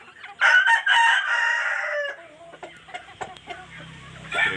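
Rooster crowing: one crow about half a second in, lasting under two seconds and dropping in pitch at its end, then a second crow starting near the end.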